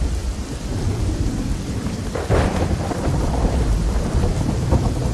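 Heavy rain pouring down, with a deep steady rumble underneath. The sound swells louder about two seconds in.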